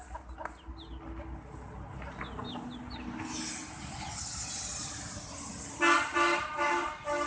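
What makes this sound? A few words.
rooster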